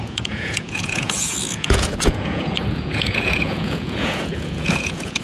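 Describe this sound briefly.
Ultralight spinning reel being cranked, its gears running with scattered sharp clicks.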